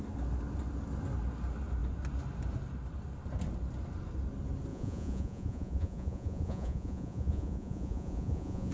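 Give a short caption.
Steady low rumble of a moving car's road and engine noise, with a few faint clicks.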